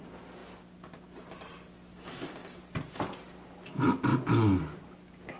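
Scattered light taps and clicks as a Windows tablet is operated, and about four seconds in a brief wordless murmur from a man's voice, the loudest sound.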